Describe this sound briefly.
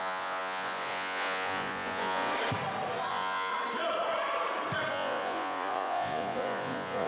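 Basketball bouncing on a hardwood gym floor during play, under a steady din of many spectators' voices and shouts echoing in a large gymnasium.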